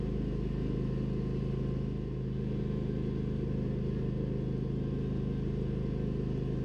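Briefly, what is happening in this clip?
Husqvarna riding lawn tractor engine running steadily as the tractor is driven on a test run after its K46 hydrostatic transmission was repaired.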